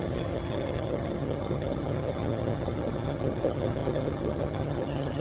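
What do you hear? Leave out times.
Steady machine-shop noise from metalworking on the boom pin: a machine running continuously with a low hum and a thin high whine, never stopping.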